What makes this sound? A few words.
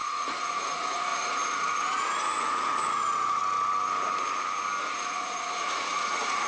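vacuum cleaner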